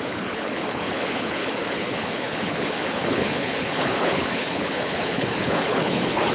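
NS double-deck electric passenger train running through the station on the tracks below, its running noise growing louder from about three and a half seconds in.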